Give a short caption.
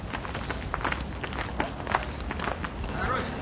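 Footballers running on a training pitch: irregular footfalls and knocks, with faint voices in the background.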